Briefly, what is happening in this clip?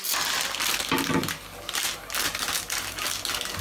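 Plastic wrapper of an instant-ramen packet crinkling and crackling as it is torn open and handled, a busy run of sharp crackles and clicks.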